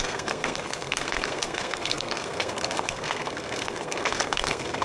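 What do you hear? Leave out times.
Burning wood logs crackling: irregular sharp pops and snaps over a soft hiss.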